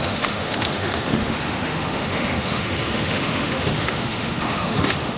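A small Hyundai hatchback driving slowly past on a rough gravel road, its tyres and engine heard over outdoor background noise, with scattered footstep clicks and faint voices.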